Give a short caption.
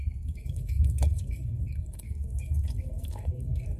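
Small solar-powered fountain jet falling into a shallow pool, with a continuous patter of splashing drips over a steady low rumble.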